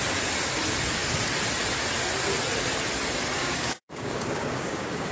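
Heavy rain and strong wind of a tropical cyclone, a steady dense hiss. It cuts out for an instant about four seconds in, then carries on.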